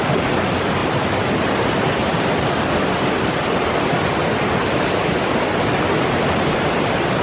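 Steady, even rushing of a river's current.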